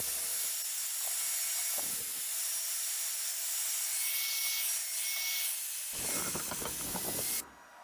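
A power tool working steel angle iron: a steady harsh rasping hiss with a few knocks near the start and a cluster near the end, cutting off sharply a little before the end.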